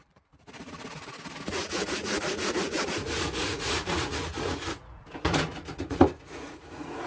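Hand saw cutting through a soft insulating fire brick held in a jig, in regular back-and-forth strokes of about three a second. The sawing stops about five seconds in, followed by a few handling noises and a sharp knock.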